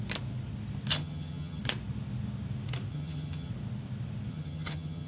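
Upper Deck Marvel Platinum trading cards being flipped one at a time through a stack held in the hands: a sharp little click or snap roughly every second, five in all, over a steady low hum.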